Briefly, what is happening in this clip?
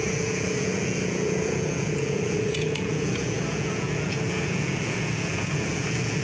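Stick (arc) welding on a motorcycle's kick-start shaft, the arc crackling and hissing unevenly.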